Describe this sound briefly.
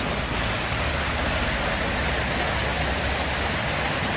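Steady rushing and splashing of water pouring from many pipe outlets into crowded catfish tanks.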